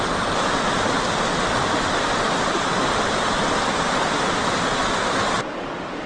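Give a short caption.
A swollen river rushing over its bed.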